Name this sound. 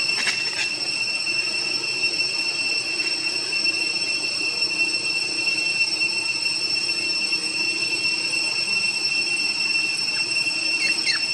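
insects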